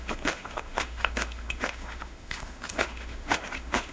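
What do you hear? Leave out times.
Close-miked eating of spicy steamed monkfish with thin wheat noodles: slurping noodles and chewing, with crunchy bites and many small wet mouth clicks throughout.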